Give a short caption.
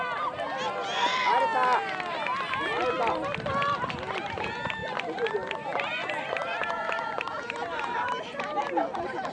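Many children's voices talking and calling out at once, overlapping and high-pitched.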